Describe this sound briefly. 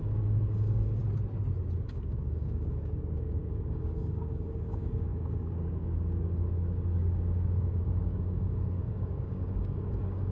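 Ford SVT Focus's 2.0-litre four-cylinder engine humming steadily with road noise, heard from inside the cabin while cruising.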